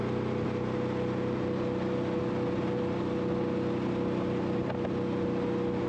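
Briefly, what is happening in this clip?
Honda VT1100 Shadow Ace's V-twin engine running steadily at cruising speed under wind and road noise.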